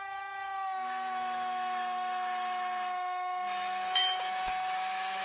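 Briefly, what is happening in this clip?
Hydraulic pump motor of a tubing bender running steadily.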